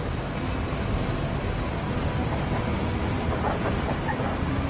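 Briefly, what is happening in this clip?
Steady low rumbling noise with a hiss over it, unbroken and without any clear rhythm or single event.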